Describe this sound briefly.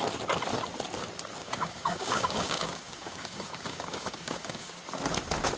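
A flock of domestic waterfowl calling rapidly and continuously.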